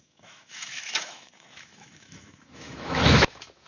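Footsteps crunching in snow, then a louder rushing noise that swells and cuts off suddenly about three and a half seconds in.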